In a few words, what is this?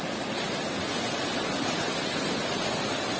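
rushing water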